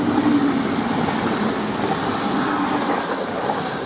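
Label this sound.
train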